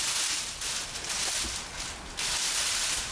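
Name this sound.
plastic bag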